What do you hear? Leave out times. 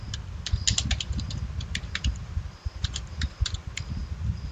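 Typing on a computer keyboard: irregular keystrokes at an uneven pace.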